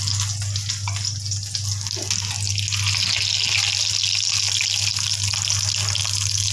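Hot oil sizzling and crackling around potato cutlets shallow-frying in a small pan, growing louder from about two and a half seconds in.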